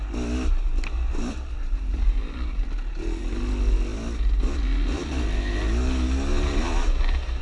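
Dirt bike engine being ridden, its pitch rising and falling as the throttle is opened and closed. Under it runs a heavy low rumble of wind buffeting the microphone.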